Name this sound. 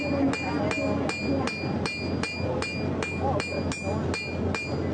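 anvil hammering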